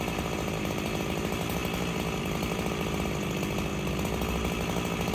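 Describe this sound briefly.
Freshly rebuilt Husqvarna 365SP chainsaw's two-stroke engine idling steadily; the saw is still breaking in.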